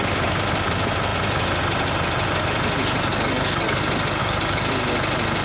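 Bus engine idling steadily with a low, even rumble.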